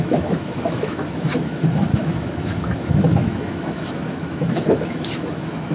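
Scattered light clicks and scrapes of a metal putty knife against a mixing board as putty is worked, over a low irregular rumble.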